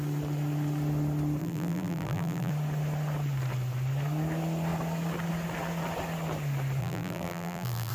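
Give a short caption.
Mercury 80 Jet four-stroke outboard (115 hp powerhead) running the boat at planing speed, its revs rising and falling again and again, over a steady rush of spray and wind.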